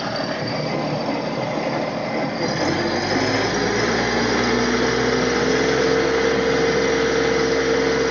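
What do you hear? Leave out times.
TYM T264 compact tractor's diesel engine running as it drives a PTO rotary tiller through clay soil.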